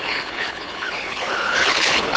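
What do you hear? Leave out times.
Two 1/10 brushless RC monster trucks, a Pro-Line Pro-MT and an ECX Ruckus, accelerating down tarmac, their electric motors whining and rising and falling in pitch with the throttle over the tyre noise.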